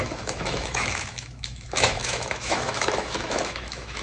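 Plastic packaging rustling and crinkling as hands dig through a poly mailer bag and pull out a small bagged item, with a few sharper crackles about two seconds in.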